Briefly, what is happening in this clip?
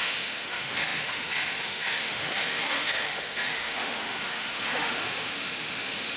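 Factory hall noise: a steady hiss with irregular knocks and clanks throughout.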